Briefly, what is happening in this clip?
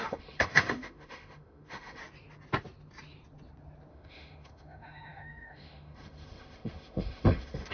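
Handling noise from a drywall sheet and a metal framing profile being set in place.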